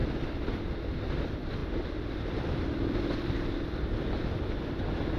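Wind buffeting the microphone on a moving motorcycle, with the steady drone of the Honda NC750X's parallel-twin engine underneath as it rides at an even pace.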